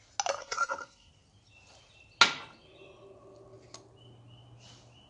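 Old steel nails rattling in a small glass jar and a metal dish about half a second in, then one sharp knock near the middle, the loudest sound, as something hard is set down on the wooden workbench.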